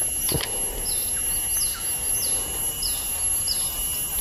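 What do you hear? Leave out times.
Outdoor wildlife ambience.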